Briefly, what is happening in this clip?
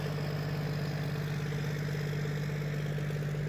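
Cummins N14 inline-six diesel engine running steadily while driving a pair of Gorman-Rupp 10-inch dewatering pumps.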